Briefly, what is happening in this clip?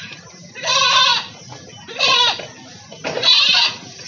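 Herd of goats bleating.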